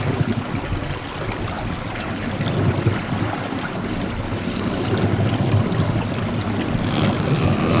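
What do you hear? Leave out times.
A spotted seal gnawing and shoving its muzzle through snow, a rough crunching and scraping.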